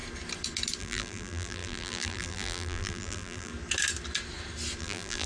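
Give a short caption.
Scooter front brake caliper being handled and worked in a rag.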